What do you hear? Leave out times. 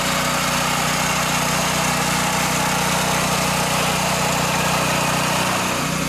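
Small petrol engine of a walk-behind reel mower running steadily while cutting the grass short.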